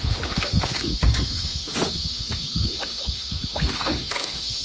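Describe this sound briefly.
Water lapping and knocking irregularly against a small fishing boat's hull, with scattered low thuds and a few sharper clicks, over a steady high hiss.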